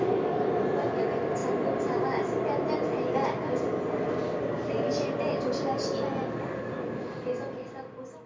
대한민국 서울특별시 양재동 시민의숲.양재꽃시장 - Yangjae Citizens Forest Station
Yangjae Citizens Forest Station, Subway Shinbundang line
양재시민의숲역 신분당선